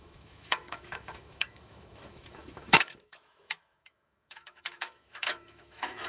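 Hand tools clicking and clinking against the metal of an exhaust clamp under a vehicle, in irregular taps, with one sharp loud metal clank about two and a half seconds in.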